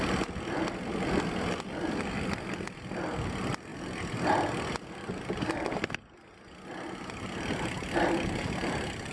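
Mountain bike descending a dirt singletrack: steady tyre and ride noise with many small rattles and knocks from the bike. The noise drops away suddenly for about half a second a little past halfway, then picks up again.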